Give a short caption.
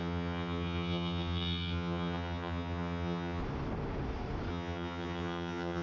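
Motorcycle riding through city traffic, heard from the rider's camera: steady engine and road noise with wind rushing over the microphone.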